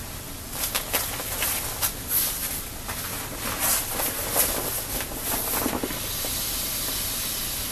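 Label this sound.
inflatable surfboard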